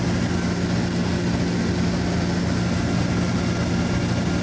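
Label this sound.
propeller aircraft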